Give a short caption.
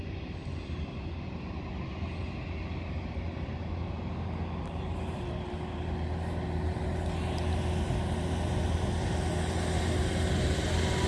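A heavy road vehicle passes close by.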